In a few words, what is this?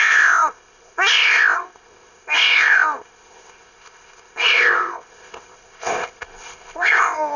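cat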